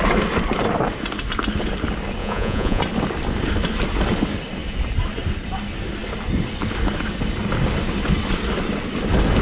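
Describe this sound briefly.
Mountain bike rolling fast down a rocky dirt singletrack: tyres on dirt and stones, with the bike knocking and rattling over bumps throughout. Wind buffets the microphone.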